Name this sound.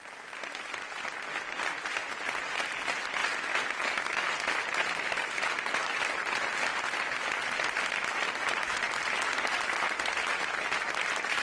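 applause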